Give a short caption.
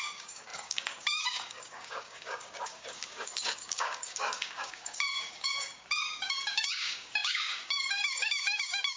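A rubber squeaky toy squeaking over and over in quick, uneven bursts as a large dog chomps on it, with a few sharp clicks in between.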